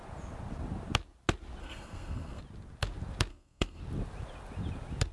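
Claw hammer hand-driving roofing nails through new asphalt shingles into the roof deck: about seven sharp strikes at an uneven pace, some in quick pairs.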